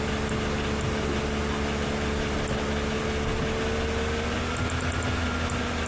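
Short runs of quick light clicks from a computer mouse scroll wheel over a steady hum and hiss.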